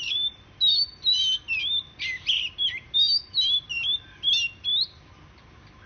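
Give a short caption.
Oriental magpie-robin singing: a fast string of varied, clear whistled notes.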